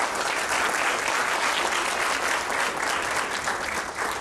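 A small group of people applauding, a steady dense patter of hand claps that eases slightly near the end.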